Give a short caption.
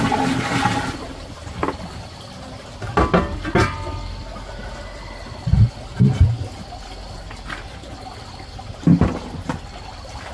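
Water splashing and trickling.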